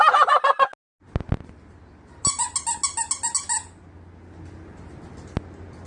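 A loud, warbling, honk-like cry lasts about a second. Then a squeaky toy is squeezed rapidly, about ten sharp squeaks in a second and a half.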